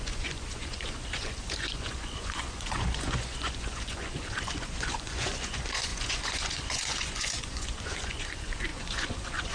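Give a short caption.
Irregular crunching, cracking and clicking of animals chewing and rummaging among dry bones and litter.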